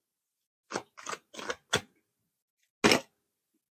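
Tarot deck being handled: a quick run of short, soft card clicks and rustles between about one and two seconds in, then one louder snap just after three seconds as a card is pulled from the deck.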